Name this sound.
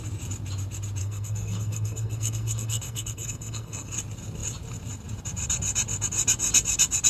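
blending stump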